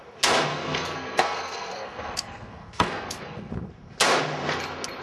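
.50 Beowulf rifle firing through a .50 BMG muzzle brake: two loud shots about four seconds apart, each with a long echoing tail. Two shorter, sharp cracks fall between them.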